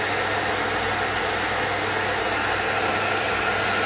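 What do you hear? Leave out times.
Electric heat gun blowing hot air steadily, a constant fan hiss with a low motor hum, used to shrink a plastic bottle over a balsa plug.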